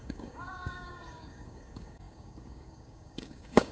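A tennis ball struck hard by a racket near the end, a sharp crack and the loudest sound, with fainter ball hits and bounces before it. About half a second in comes a short high-pitched call lasting about a second.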